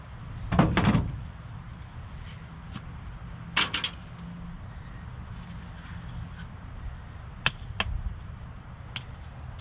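Metal clanks and clicks of a hand grease gun being reloaded with a new grease cartridge, as the barrel, plunger rod and head are handled and screwed together. A loud double clank about a second in, another near four seconds, then lighter clicks near the end, over a steady low hum.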